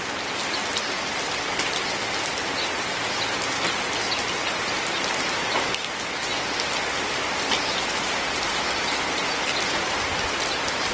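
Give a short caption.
Steady rain falling: an even hiss flecked with many small drop ticks.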